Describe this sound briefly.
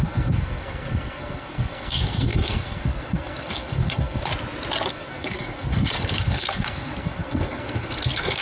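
Unpacking a motherboard by hand: the cardboard box handled and a plastic anti-static bag crinkling and rustling in irregular bursts as the board is slid out, with dull knocks and bumps of handling.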